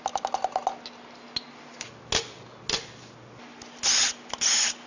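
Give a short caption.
Connecting-rod cap bolts on a Toyota 2UZ-FE V8 being worked loose.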